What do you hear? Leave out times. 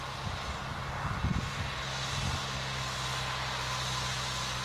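Farmall Cub tractor's small four-cylinder flathead engine running steadily under load while pulling a plow, growing louder as the tractor approaches.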